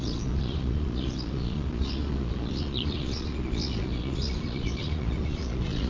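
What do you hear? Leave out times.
Birds chirping: frequent short, high chirps throughout, over a steady low background rumble.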